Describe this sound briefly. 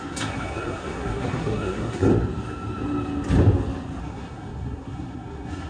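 Keio 8000-series electric train running, heard from inside the car.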